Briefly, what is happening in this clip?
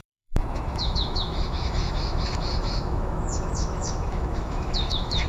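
Trail-camera field audio.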